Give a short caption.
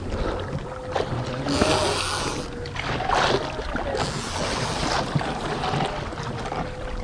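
Wind buffeting the microphone and sea water around a small boat.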